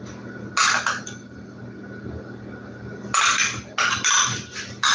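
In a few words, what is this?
spoon and bowl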